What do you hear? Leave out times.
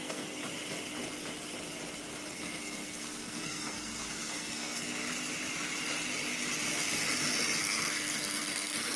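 Vintage Märklin model trains running on the layout.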